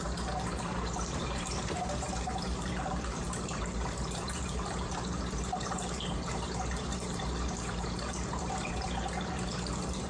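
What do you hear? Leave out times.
Aquarium air stone bubbling steadily, a fine fizzing trickle of bubbles breaking at the water's surface, over a steady low hum.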